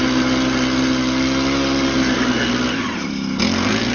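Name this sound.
ice auger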